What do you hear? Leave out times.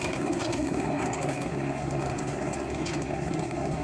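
Diesel engine of an Ajax Argo 2300 self-loading concrete mixer running steadily under working load while the loader bucket scoops and lifts aggregate.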